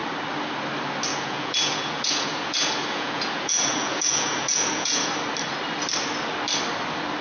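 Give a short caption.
Hand hammer tapping on a steel tube frame and its bracket.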